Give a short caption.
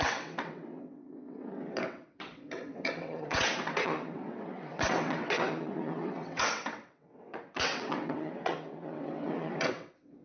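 Pinball flippers on a bare plywood whitewood, their 30 V solenoid coils switched by relays, firing with sharp clacks again and again at irregular intervals. Between the hits the steel ball rolls up and back down the wooden playfield with a rumble that swells and fades.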